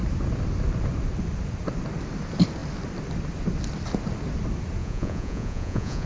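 Steady low rumble of wind on the microphone, with a few faint clicks and one sharper tap about two and a half seconds in.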